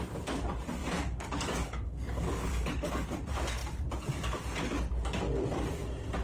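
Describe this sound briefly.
Origami paper being handled and folded: irregular rustles and crinkles with scattered small clicks.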